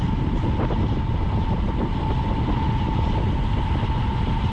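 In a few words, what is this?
wind noise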